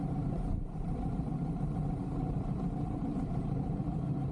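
Kawasaki Z900's inline-four engine running at low speed, a steady low rumble that dips briefly about a second in.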